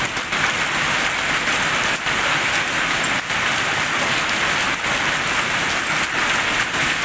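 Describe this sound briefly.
Heavy rain falling steadily on tiled roofs and wet paved ground, an even hiss with a few sharper close drop ticks.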